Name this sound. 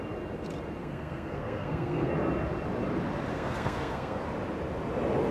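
jet engine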